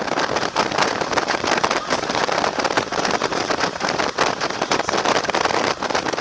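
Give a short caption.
Steady rush of wind over the microphone of a motorcycle cruising at road speed, mixed with the bike's engine and road noise, with no change in pace.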